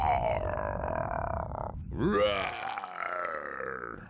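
A man imitating a dinosaur's roar in a growling voice: one long roar that breaks off a little before halfway, then a second that opens with a rising pitch and holds to the end.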